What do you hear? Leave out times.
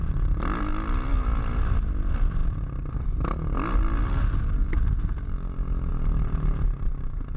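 Onboard sound of a 2013 Kawasaki KX450F's single-cylinder four-stroke engine being ridden hard, its note rising and falling again and again as the throttle is opened and shut.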